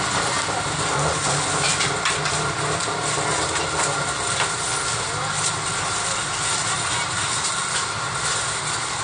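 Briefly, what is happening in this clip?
Busy street-food stall ambience: a steady background hum with a few sharp clinks of metal utensils against steel pots and bowls, and faint background chatter.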